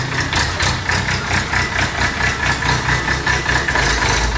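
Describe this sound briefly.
Eicher tractor's diesel engine idling with a steady, rapid clatter of firing pulses.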